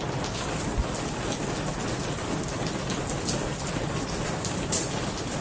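Steady rain falling, an even hiss peppered with frequent sharper drop hits.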